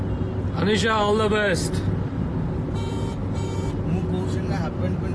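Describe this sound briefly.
Steady low road and engine drone of a moving car, heard from inside the cabin. A person's short, pitched vocal sound.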